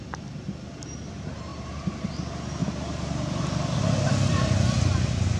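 A motor vehicle passing, its engine rumble and road noise growing to a peak about three and a half to four and a half seconds in and then easing off. A few short high chirps come through.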